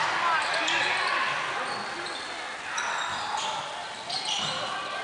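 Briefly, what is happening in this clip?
Sounds of a basketball game on a gym's hardwood court: the ball bouncing, shoes squeaking and players' and spectators' voices echoing in the hall.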